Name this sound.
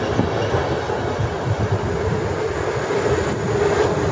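train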